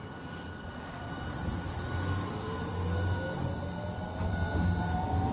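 Hiroshima Electric Railway 1000-series low-floor tram no. 1008 (Green Mover LEX) pulling away under power: its Toyo Denki IGBT VVVF inverter gives a whine that rises steadily in pitch from about two seconds in, over running noise that grows louder as it gathers speed.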